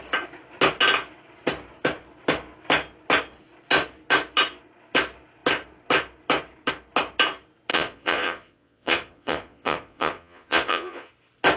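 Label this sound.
hammer on anvil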